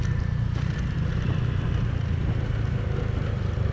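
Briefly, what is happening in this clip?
Motor scooter running at speed, with heavy wind rumble on a helmet-mounted microphone.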